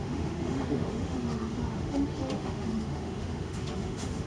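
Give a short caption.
Busy eatery ambience: several people talking at once over a steady low background rumble, with a few light clicks.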